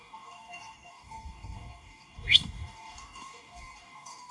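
Bells on a grazing goat herd clinking faintly and unevenly, with a short rising whistle about halfway through, the loudest sound.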